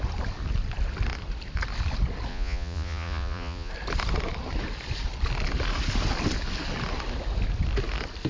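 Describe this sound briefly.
Strong ocean wind buffeting the microphone, with choppy waves and the irregular splash of kayak paddle strokes in the water.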